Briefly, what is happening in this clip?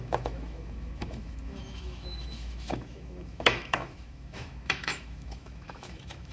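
Clear plastic shrink wrap being peeled off a cardboard smartphone box and the box handled.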